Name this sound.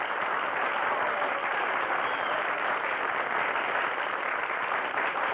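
applause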